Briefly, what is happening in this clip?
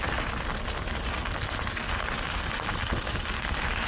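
Bicycle tyres rolling over a gravel track: a steady, irregular crackle of grit under the wheels, with a low rumble underneath.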